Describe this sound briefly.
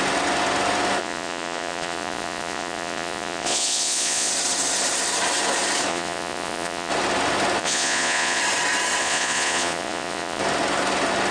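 Small bench belt sander running with a steady motor hum, the knife's wooden handle pressed to the belt in several passes that add a gritty hiss.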